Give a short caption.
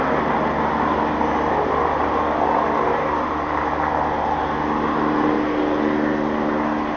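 Road traffic from the street below.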